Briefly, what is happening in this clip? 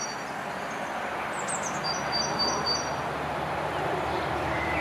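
Garden ambience.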